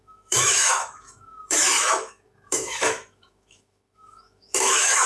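Metal spatula scraping and stirring chopped banana stem in a steel kadai: four short scrapes with brief pauses between them.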